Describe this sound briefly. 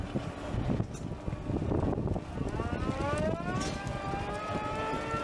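A small articulated loader with pallet forks runs its engine with a steady hum and scattered knocks and clunks.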